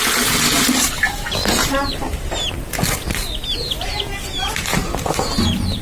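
Water pouring in a steady stream from a pot into a metal bowl, stopping about half a second in. Then chickens clucking and chirping, with a few sharp taps.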